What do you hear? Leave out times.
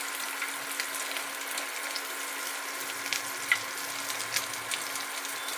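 Karayappam (unniappam) batter sizzling and crackling as it deep-fries in hot oil in the cups of an appam pan.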